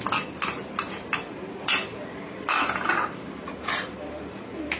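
A spoon clinking against a small ceramic bowl as spice is tapped out of it onto raw chicken: about seven short, sharp clinks and knocks spread across a few seconds, one of them a little longer, from crockery being handled and set back down.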